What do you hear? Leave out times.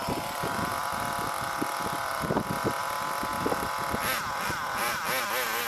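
HPI 1/10-scale RC car running at high revs, its pitch wavering as it is driven.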